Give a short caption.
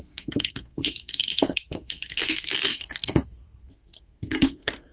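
Adhesive pull tabs under a OnePlus 10 Pro's battery being pulled and peeled loose: scattered small clicks.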